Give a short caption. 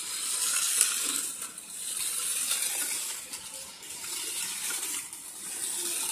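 A small battery-powered toy car running across floor tiles.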